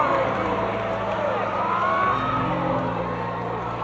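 Congregation of many voices praying and calling out at once in worship, scattered and overlapping, over a low steady held hum.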